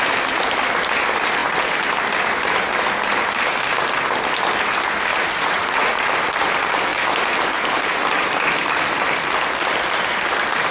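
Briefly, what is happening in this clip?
Audience applauding.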